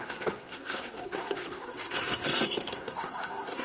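Soft scratching and dabbing of a paintbrush, working oil paint on a paper palette and then onto a gessoed board, heard as faint irregular ticks. Faint bird calls sound in the background.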